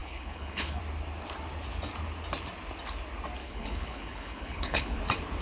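A hand squeezes pounded ginger over raw chicken in a stainless steel bowl, then kneads the chicken pieces in the marinade. There are wet squelches and scattered light clicks of meat and fingers against the metal bowl: a sharp click about half a second in and a few close together around four and a half seconds in, over a steady low rumble.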